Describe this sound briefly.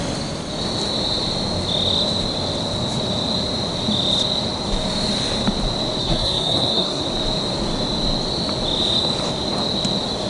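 Steady high-pitched chorus of crickets trilling.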